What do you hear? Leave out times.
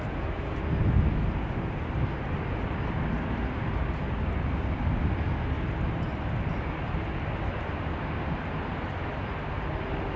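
Steady jet noise from an Airbus A350-900's Rolls-Royce Trent XWB turbofans as the airliner descends on final approach and touches down, heard as a continuous low roar that grows a little stronger in the later part.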